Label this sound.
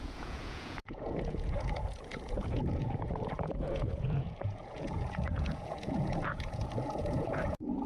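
water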